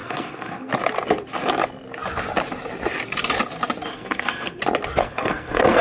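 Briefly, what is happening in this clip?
Plastic toy packaging crinkling and clicking as the figure's box is opened by hand.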